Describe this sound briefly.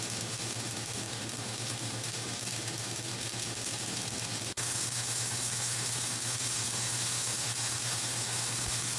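Arc welding on a steel hydraulic tank, a steady crackling and sizzling over a low electrical hum.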